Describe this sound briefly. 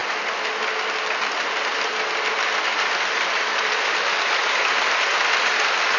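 HO-scale model freight cars rolling past on metal track: a steady hiss of small wheels on the rails with a few light clicks early on, growing slowly louder.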